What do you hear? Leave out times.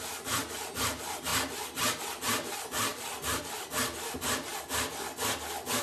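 Handsaw cutting across a wooden beam: a few separate short strokes to start the cut, a short pause.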